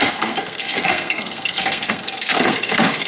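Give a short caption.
Bicycle chain running over the rear cassette as the cranks turn, with a sharp click each time the SRAM GX Eagle AXS wireless derailleur shifts the chain up one cog at a time toward the largest cog. Several clicks, at uneven spacing.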